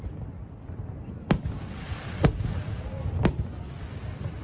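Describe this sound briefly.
Aerial fireworks shells bursting overhead.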